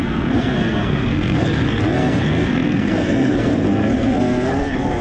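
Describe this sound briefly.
Several two-stroke dirt bike engines racing in a pack, revving up and falling off again and again through the gears. The nearest and loudest is a 2023 KTM 300 XC two-stroke.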